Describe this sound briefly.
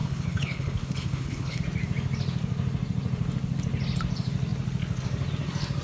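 Muddy water splashing and sloshing in a small flooded pit as a hand grabs a fish and a bowl scoops the water out. Under it runs a steady low hum with a fast pulse.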